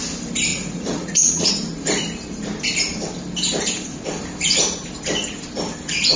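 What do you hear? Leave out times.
Small birds chirping repeatedly in short, irregular high-pitched notes.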